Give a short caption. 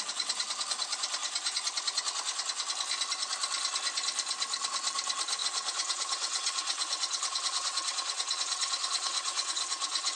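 A Mamod TE1a toy live-steam traction engine running fast: its oscillating steam cylinder gives a rapid, even chuff-and-clatter of exhaust beats.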